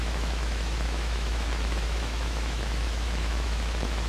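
Steady hiss and low hum of an old film soundtrack, with a faint click about four seconds in.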